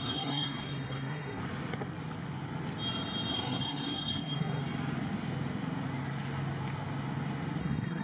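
A steady low hum like a motor vehicle's engine running nearby. A high, steady whine ends about a second in and returns for about two seconds from three seconds in.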